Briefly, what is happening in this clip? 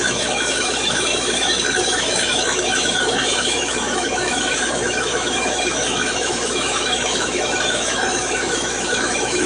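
Truck-mounted borewell drilling rig and its air compressor running, a steady, even mechanical noise with no change or separate knocks.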